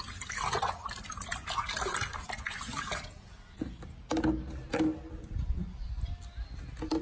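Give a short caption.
Water splashing and dripping in a sink as a baby monkey is bathed by hand.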